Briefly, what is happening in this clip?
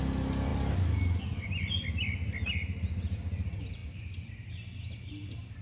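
Outdoor ambience: a steady high-pitched insect drone over a low rumble, with clusters of short bird-like chirps.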